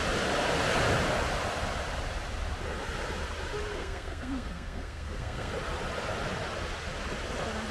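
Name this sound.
ocean waves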